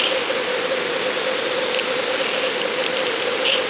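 Underwater fishing camera's own recording in the surf: a steady hiss with a steady whine, and a few brief faint crackles.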